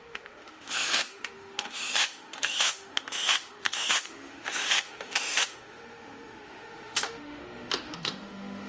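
Makita cordless driver running in about eight short spurts over some five seconds, driving in the bolts of a scooter's transmission (CVT) cover.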